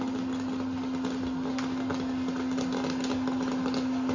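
Electric hot-air popcorn popper running: a steady motor-and-fan hum with an even rush of blown air, and occasional light ticks of corn popping and landing in the bowl.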